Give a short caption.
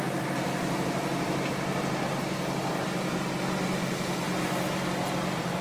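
A motor vehicle engine running at a steady pitch, a constant low hum with no revving.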